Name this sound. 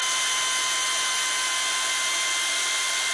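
jigsaw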